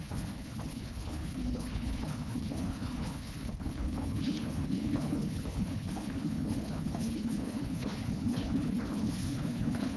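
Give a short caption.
Footsteps in an underground pedestrian passage over a steady low rumble.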